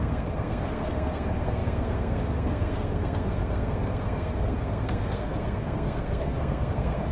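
Marker pen writing on a whiteboard: many short, quick scratchy strokes in an irregular run, over a steady low hum.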